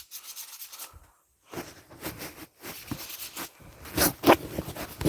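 Handling noise from the phone itself: its microphone rubbing and scraping against fabric and fingers as it is moved about, in irregular strokes with a few knocks. It is faint at first and louder in the last two seconds.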